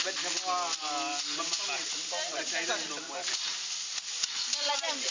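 Bundles of rice stalks rustling and crackling as they are beaten and rubbed over the wire grid of a wooden hand-threshing frame to strip the grain, with many sharp knocks. People talk over it.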